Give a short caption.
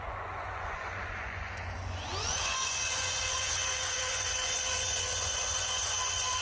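Cordless rotary tool with a small grinding stone, sharpening the cutter teeth of a saw chain.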